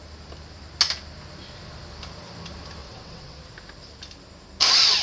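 Cordless drill-driver run in one short burst near the end, driving a screw to tighten the headlamp assembly. A sharp click about a second in and a few light ticks come before it.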